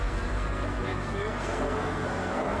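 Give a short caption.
Indistinct voices of several people talking in the background, over a steady low rumble.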